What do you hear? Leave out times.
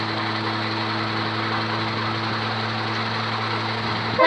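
International cabover dump truck's diesel engine idling.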